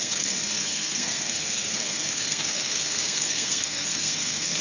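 Chopped capsicum and potato sizzling steadily in oil in a frying pan.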